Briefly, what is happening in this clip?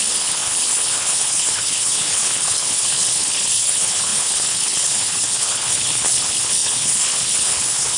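High-pressure water jet from a Troy-Bilt 2200 psi pressure washer with an oscillating tip spraying a concrete sidewalk: a steady, unbroken hiss of spray.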